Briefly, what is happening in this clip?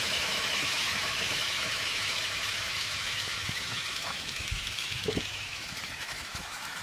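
Kato model steam train running on its track.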